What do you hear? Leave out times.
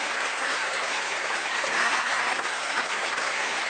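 Live audience applauding steadily, the dense clapping of many hands.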